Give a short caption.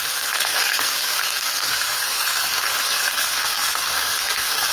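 Pieces of pork backbone sizzling in hot oil in a frying pan as they are laid in, a steady hiss with a few knocks.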